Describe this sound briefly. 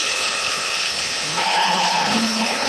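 Electric sheep-shearing handpiece buzzing steadily as it runs through a lamb's fleece.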